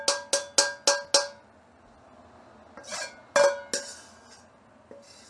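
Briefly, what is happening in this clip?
A metal wok ladle knocking and scraping against the inside of a black wok, leftover scrambled egg being cleared out. The ringing metallic clanks come as two strikes.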